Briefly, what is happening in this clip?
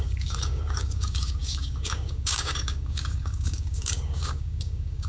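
A socket ratchet clicking in short, irregular runs as a deep socket screws the brass main jet into the carburetor body, over a low steady hum.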